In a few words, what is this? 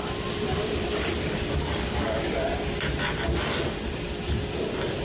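knife chopping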